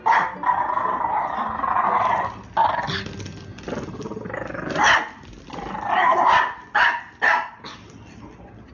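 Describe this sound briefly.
Small puppy barking repeatedly in short, sharp barks, about ten in all.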